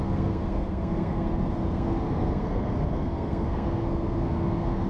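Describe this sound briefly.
Cabin noise of a Volkswagen Golf Mk7 1.6 TDI at highway speed: a steady low drone of engine and tyre-road rumble.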